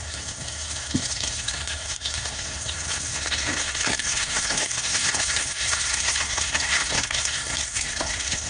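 Curry leaves and browned onions sizzling and crackling in hot oil in a small tempering pan, stirred with a steel spoon. The spluttering grows louder about halfway through.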